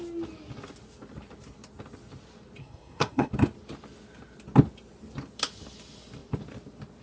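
A handful of separate sharp clicks and knocks from a Phillips screwdriver working the screws and plastic parts of a dishwasher's upper water line inside the tub.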